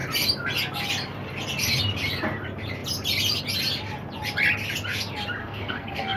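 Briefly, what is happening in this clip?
Cockatiels chirping in quick short notes throughout.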